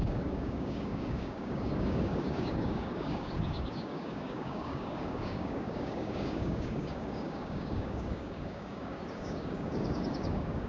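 Steady outdoor background noise by a loch, with faint short chirps of small birds now and then and a brief low thump just after the start.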